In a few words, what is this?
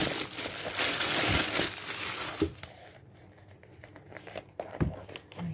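packaging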